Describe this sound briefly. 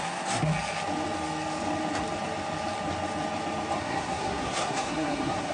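Pellet-extruder 3D printer built on a Prusa MK4 frame printing a first layer: its stepper motors whine steadily, with lower motor tones shifting in pitch as the print head changes direction.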